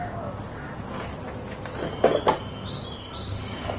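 Two sharp knocks just after two seconds in, from parts being handled on the workbench. A bird then calls with a repeating, stepped chirp in the background.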